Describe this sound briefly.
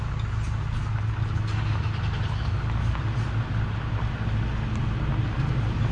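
Toyota Tacoma pickup truck driving slowly on a dirt road, its engine and tyre noise heard from inside the cab as a steady low rumble.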